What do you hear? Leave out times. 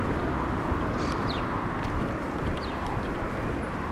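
City street ambience: a steady hum of distant traffic.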